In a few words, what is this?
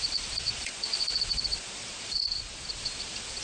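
bite alarm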